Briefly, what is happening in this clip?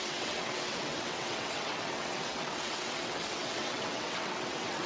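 A 100-layer hot press line running, with loud, steady mechanical noise and no distinct knocks or strokes.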